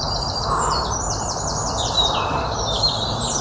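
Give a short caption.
Songbirds singing: many rapid trills and chirps overlapping throughout, over a steady low background hum.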